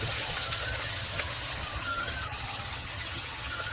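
Spice masala frying in oil in a kadhai: a steady, soft sizzle with fine crackles.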